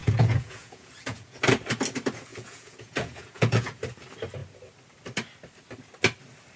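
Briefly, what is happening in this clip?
Rummaging in a closet: scattered clicks, knocks and rustles of clothes, hangers and items being moved about.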